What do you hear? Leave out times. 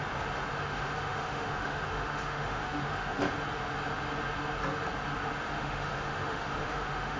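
Steady kitchen hum and hiss from machinery such as a ventilation fan and the lit gas burner.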